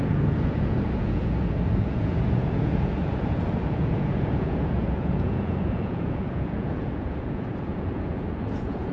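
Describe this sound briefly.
Busy city street ambience.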